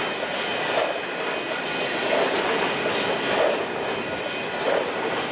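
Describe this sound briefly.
Empty covered hopper grain cars rolling past at speed, their wheels knocking in a steady clickety-clack rhythm over the rails under a continuous rumble and rush, with a steady high ring above it.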